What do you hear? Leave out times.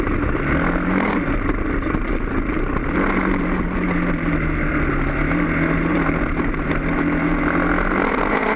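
Dirt bike engine running while riding a rough trail, its pitch rising and falling with the throttle.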